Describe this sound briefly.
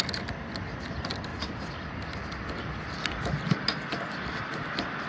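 Scattered light clicks and ticks from a nut driver tightening the screw of a worm-gear hose clamp on a small engine's fuel line.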